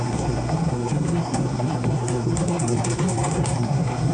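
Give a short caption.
A small electric grinding tool runs steadily with a low hum, while a 3D-printed plastic repair peg is ground down.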